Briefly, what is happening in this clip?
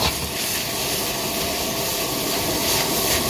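Fried noodles and vegetables sizzling in a hot wok while a metal ladle stirs and scrapes them around the pan, with a few sharper clicks of the ladle against the wok.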